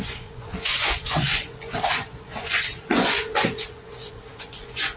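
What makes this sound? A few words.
handling noise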